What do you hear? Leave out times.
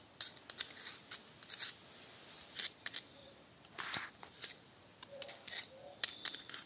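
Metal tool scraping and clicking against a ball bearing on a pneumatic drill's shaft as grease is packed in between the balls.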